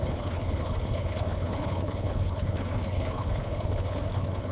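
A vehicle engine running steadily with a constant low hum.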